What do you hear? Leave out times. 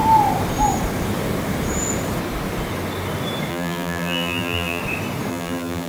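Forest ambience of several birds calling over a steady background hiss.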